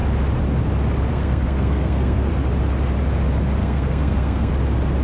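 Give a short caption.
Cessna 172's engine and propeller droning steadily in flight, with a loud, even rush of air over it.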